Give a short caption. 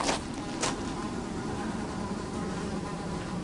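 Flying insects buzzing steadily.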